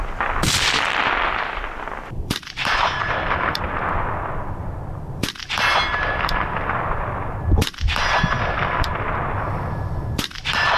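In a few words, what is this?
rifle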